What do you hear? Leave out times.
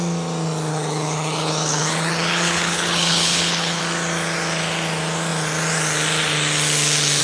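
Diesel pulling tractor's engine held at high, steady revs under full load as it drags a weight-transfer sled down the track.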